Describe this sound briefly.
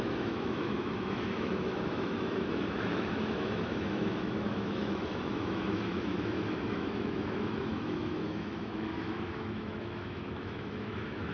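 A pack of IMCA Hobby Stock race car engines running at racing speed around a dirt oval, a steady loud drone of many engines at once.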